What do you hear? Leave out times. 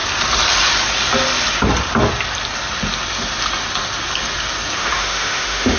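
Lamb pieces with garlic and ginger paste sizzling in a stainless steel pan as a spatula stirs them: a steady frying hiss with a few scrapes and knocks of the spatula against the pan.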